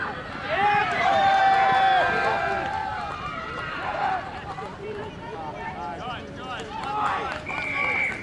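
Several voices shouting and calling out around a rugby field during open play, with one long held shout about a second in.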